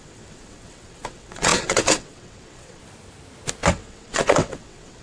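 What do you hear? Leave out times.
Plastic handset of a Sanyo AD400 desk telephone lifted off and set back on its cradle.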